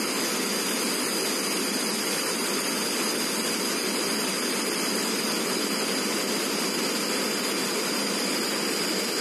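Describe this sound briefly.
Steady rushing of a fast-flowing small river, an even, unbroken roar of water.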